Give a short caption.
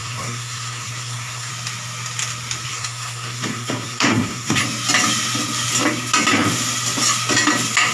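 Diced pork sizzling as it fries in a stainless steel pot, with a metal spoon stirring and scraping against the pot in frequent clinks.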